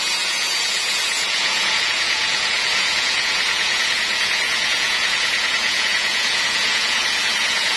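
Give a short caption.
A sawmill band saw cutting lengthwise through a teak log. The machine runs on steadily as the blade feeds through the wood, with a constant high hiss above the motor noise.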